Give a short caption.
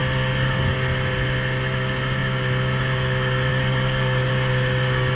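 Outboard motor on a jon boat running at steady throttle, an even, unchanging drone.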